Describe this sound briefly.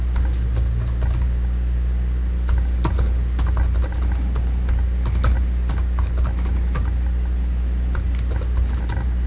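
Typing on a computer keyboard: irregular, unhurried keystroke clicks, over a steady low hum.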